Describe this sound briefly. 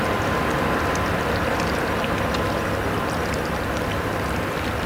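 Passing inland motor tanker barge: a steady low diesel drone with the rush of water along its hull.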